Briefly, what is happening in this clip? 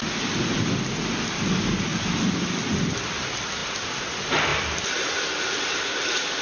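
Rain falling steadily on paving and ground, an even hiss.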